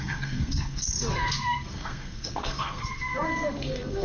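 Hummingbirds chirping at the feeders: two short, very high-pitched chips near the start and a louder high burst about a second in, with quiet voices underneath.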